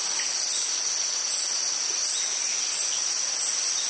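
Insects in the lakeside forest chirring steadily at a high pitch, with a pulsing call repeating about every three-quarters of a second.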